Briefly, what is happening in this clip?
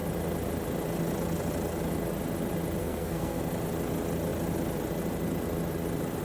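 Aircraft engine running steadily in flight, heard from on board: a constant loud drone made of several steady tones.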